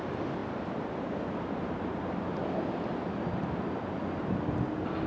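Wind buffeting the microphone over the steady low rumble of a large container ship and the tug alongside it. A faint steady hum joins about four and a half seconds in.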